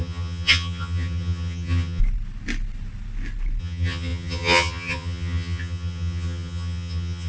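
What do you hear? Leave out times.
Metal spoon clinking and scraping against a glass bowl as it stirs and scoops cereal flakes in milk. A few sharp clinks come through.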